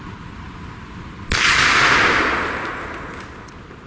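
A single .22 LR rifle shot at a hazel grouse in a birch, a sharp crack about one and a half seconds in, followed by a rushing tail that fades out over about two seconds.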